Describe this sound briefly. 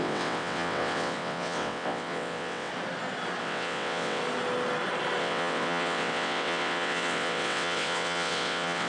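Volvo EC700B LC crawler excavator's diesel engine running steadily under load, with a constant hydraulic whine.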